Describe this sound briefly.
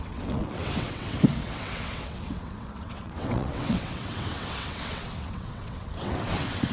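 Loose dry mixed poultry corn being stirred in a container, a rushing, rustling hiss of grain that swells and fades in repeated surges, with a few soft knocks.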